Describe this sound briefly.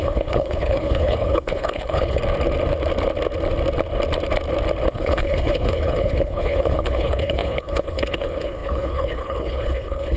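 Mountain bike descending a rough dirt trail, heard from a handlebar-mounted camera: a steady rush of wind and tyre noise with frequent rattles and knocks as the bike goes over bumps.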